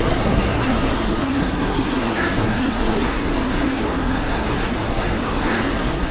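Scania S520 truck's V8 diesel engine running steadily at low revs as the tractor-trailer drives slowly off, with a short bump just after the start.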